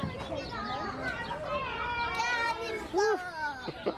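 Children playing and calling out, several young voices overlapping, with one louder call about three seconds in.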